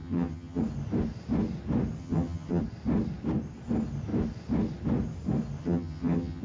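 Steam tender locomotive puffing steadily as it pulls its coaches, an even beat of about two and a half chuffs a second with the hiss of escaping steam.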